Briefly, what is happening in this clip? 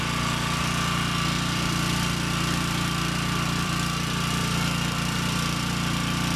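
Pressure washer running steadily while its spray plays on a poly dump cart and its wooden sides.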